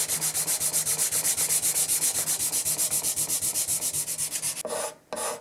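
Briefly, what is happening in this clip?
Steel scraper and hand rubbing on an old apple wood saw handle. It opens with fast, continuous rubbing on the wood.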